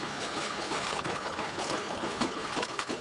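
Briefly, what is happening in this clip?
Bench drill press motor running steadily while its bit drills through a cleaver's handle.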